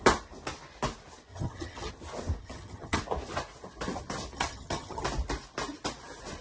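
Boxing gloves landing in quick, irregular punches against gloves, headgear and body during sparring. There are several sharp smacks a second, the loudest just after the start.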